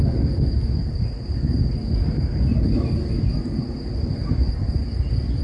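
Crickets chirping in a steady, high, continuous tone, under a louder, uneven low rumble.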